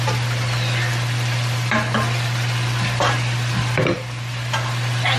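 Food sizzling in a pan on the stove, a steady hiss over a steady low hum, with four short sharp knocks of cookware between about one and a half and four seconds in, the last the loudest.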